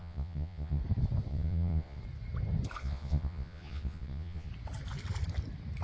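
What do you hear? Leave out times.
Wind buffeting the microphone in a gusting low rumble, with a few brief splashes from a hooked trout thrashing at the surface as it is played to the shore and netted.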